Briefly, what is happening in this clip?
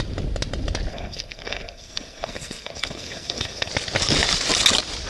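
Dry twigs, leaves and grass rustling and crackling, with many small snaps, as a paintball marker and the player's body move through the brush.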